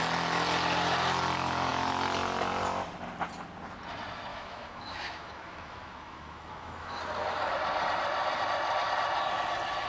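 Tapping machine motor running as a tap cuts threads into holes in a metal fixture plate: one run for about three seconds, a quieter gap, then a second run starting about six and a half seconds in.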